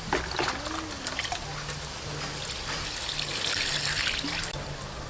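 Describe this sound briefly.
Water poured from a plastic bowl into an aluminium bowl of shredded vegetables, with splashing and wet handling as hands wash and squeeze the shreds.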